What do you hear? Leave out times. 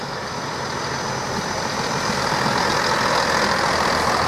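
A GWR Networker Turbo diesel multiple unit passing close by, its underfloor diesel engines running under the rumble of the wheels.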